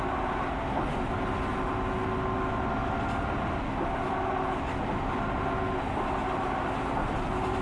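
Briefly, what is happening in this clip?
Mercedes-Benz O530 Citaro city bus with a ZF Ecomat automatic gearbox under way. Its engine note rises and levels off in stages as it drives.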